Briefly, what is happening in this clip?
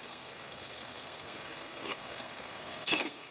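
Butter sizzling as it melts in a hot frying pan over a gas flame, with a few scattered pops, while the pan is tilted and swirled.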